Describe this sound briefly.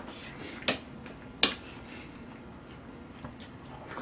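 Eating sounds.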